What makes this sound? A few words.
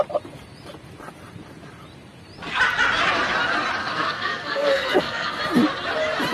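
laughter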